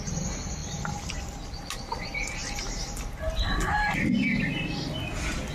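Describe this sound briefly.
Domestic chickens clucking and small birds chirping, in short scattered calls.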